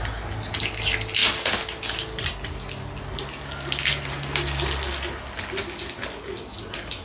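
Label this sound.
packaging handling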